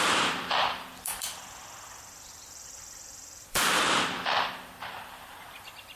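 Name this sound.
revolver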